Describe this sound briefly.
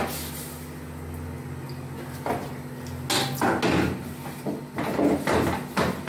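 Toilet brush scrubbing and knocking against a porcelain toilet bowl in short, irregular bursts.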